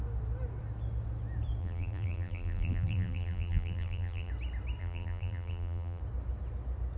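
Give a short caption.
Low steady drone of a distant EMD GP9 diesel locomotive approaching.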